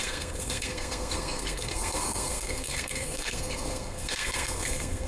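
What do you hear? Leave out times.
Flexible LED strip being pulled and handled from a tangled pile, with light rustling and scattered small clicks and taps as it knocks against the plastic panels and table.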